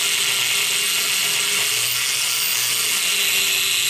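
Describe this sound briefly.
Angle grinder with a thin cut-off wheel grinding through an exhaust manifold flange beside a broken stud, slicing a slot so the stud can be freed.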